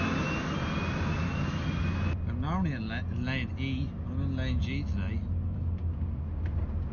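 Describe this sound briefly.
Scania S650 V8 truck engine running steadily under light load, heard from inside the cab while driving slowly.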